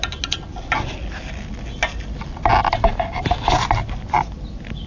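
Metal tool clinking and scraping against the condenser mounting bracket while a T25 Torx screw is driven in, with a handful of sharp irregular clicks and knocks bunched about halfway through.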